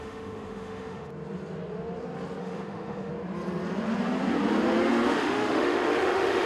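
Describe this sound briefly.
Mod Lite dirt-track race car engines running at racing speed.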